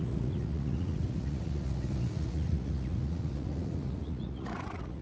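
Horses, over a steady low rumble, with a brief louder noise about four and a half seconds in.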